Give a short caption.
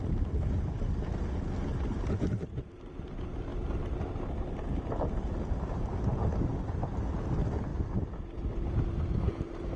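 Wind buffeting a handlebar-mounted camera's microphone over the rumble of an electric handbike-powered wheelchair rolling over bumpy grass.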